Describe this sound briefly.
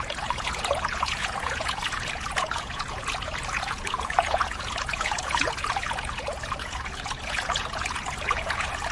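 Steady trickling, running water, an even bubbling with many small splashes, that does not pause or change.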